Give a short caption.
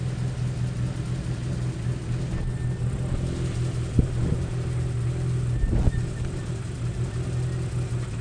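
Rally car engine idling steadily with a deep even note, with a few short knocks along the way.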